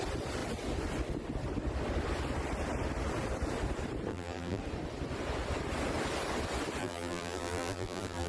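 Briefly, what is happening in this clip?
Wind buffeting the microphone on the deck of a moving ferry, over the steady rush of water along the hull.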